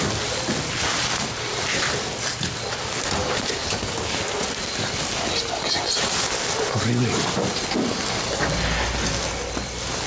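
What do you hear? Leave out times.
Footsteps and scattered small knocks and rustles of people moving slowly through a narrow stone passage.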